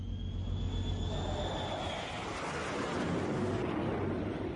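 F-35B Lightning II jet passing in a fly-by: a high engine whine that rises slightly and fades about two seconds in, while the rushing jet noise swells around three seconds in, over a low rumble.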